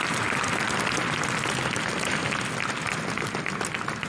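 Audience of schoolchildren applauding: a dense patter of many hands clapping that swells up at the start and dies away near the end.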